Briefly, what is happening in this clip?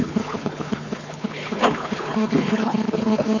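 Steady low hum of a boat's engine running, over a light wash of background noise.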